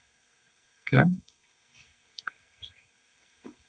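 A man's voice saying "okay" about a second in, followed by three or four faint short clicks spread over the next two and a half seconds, with quiet room tone between.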